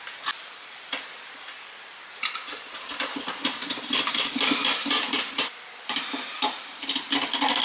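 Screwdriver driving a dimmer switch's mounting screws into a plastic electrical box: a few single clicks, then rapid runs of small clicks starting about two and a half seconds in, with a brief pause near six seconds.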